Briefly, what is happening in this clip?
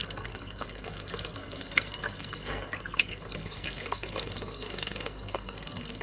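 A thin stream of tap water running into wet cupped hands, with drips and sharp splashes as a European goldfinch bathes in the pooled water and flutters its wings.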